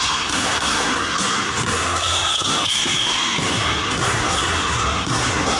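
A basketball bouncing on a hardwood gym floor during a dribbling drill, with a voice running over it.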